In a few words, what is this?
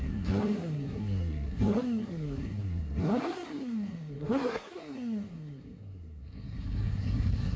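motorcycle engine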